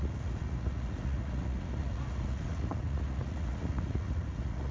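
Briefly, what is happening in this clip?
Ferry's diesel engines running steadily under way: a constant low drone, with wind noise on the microphone.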